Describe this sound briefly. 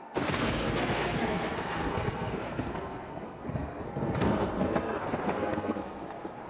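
Strong storm wind gusting hard against the microphone.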